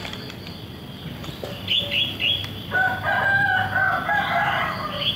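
Three short high chirps about one and a half seconds in, then a drawn-out animal call lasting about two and a half seconds, broken into several parts.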